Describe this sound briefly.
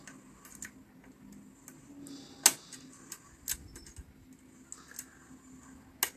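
Lock pick and wire tension tool working inside the nine-pin cross-keyway cylinder of a Kirov cross garage lock during picking: scattered faint metallic clicks and scratches.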